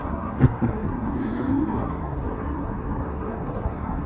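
Steady outdoor background noise, with two short knocks in the first second and a brief faint low hum about halfway through.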